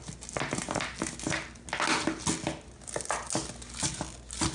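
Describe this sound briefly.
Hands crumbling and sprinkling minced garlic over a metal baking tray of raw cut vegetables: irregular crinkling rustles and short clicks.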